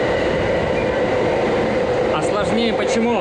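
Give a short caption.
A New York City subway train running, heard from inside the car.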